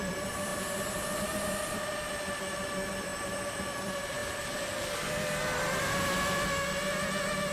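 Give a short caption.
FPV quadcopter's motors and propellers whining, heard from its onboard camera, with rushing air behind.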